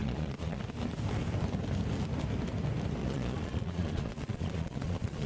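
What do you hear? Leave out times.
A dense barrage of aerial firework shells bursting, the booms running together into a continuous low rumble with many short cracks on top.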